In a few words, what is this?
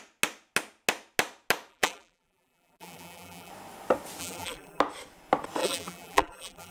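wood joint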